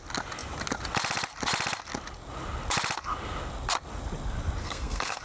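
Airsoft guns firing, with short rapid bursts and single shots at irregular intervals.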